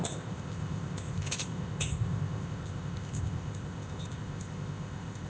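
A few faint metallic clicks and ticks of 18-gauge craft wire being bent and wrapped by hand around a stone, scattered over a steady low hum.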